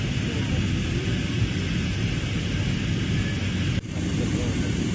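Steady low rumble of a jet airliner's cabin in flight, the engines and rushing air heard from a window seat. It drops out for an instant about four seconds in.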